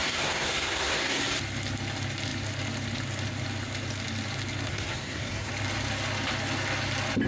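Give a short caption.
Food sizzling as it fries in a cooking pot and is stirred.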